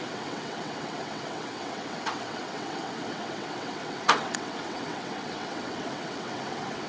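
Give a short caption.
Steady outdoor background hiss, broken by a handful of short sharp clicks or snaps.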